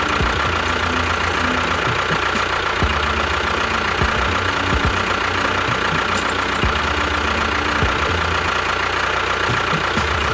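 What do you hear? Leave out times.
Engine-like running sound with a knocking beat and a constant high whine, holding steady throughout.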